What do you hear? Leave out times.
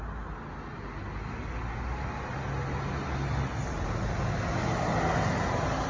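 A car driving past.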